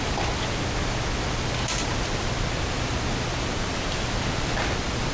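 Steady hiss and low hum of a desktop computer running, with one short click about one and a half seconds in.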